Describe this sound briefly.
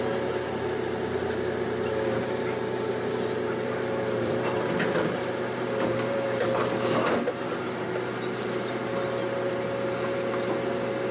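Volvo EC210 crawler excavator's diesel engine running steadily under load.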